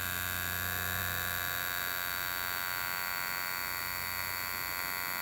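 Ultrasonic skin spatula running with its metal blade held against wet skin: a faint steady electric buzz, a low hum under a thin high whine.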